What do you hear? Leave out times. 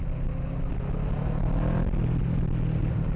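Kawasaki Ninja 650's parallel-twin engine running while the motorcycle is ridden, heard with a steady rush of wind noise at the helmet.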